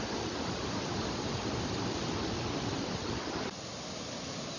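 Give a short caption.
Steady rush of water pouring through the open gates of a dam spillway.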